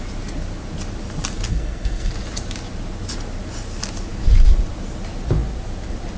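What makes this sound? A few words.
card pack wrapper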